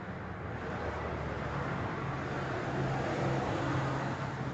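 A motor vehicle passing by: a rush of noise with a low hum that swells toward the middle and eases off near the end.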